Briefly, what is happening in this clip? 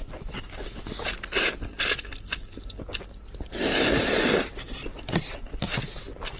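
Instant noodles slurped from a paper cup with chopsticks.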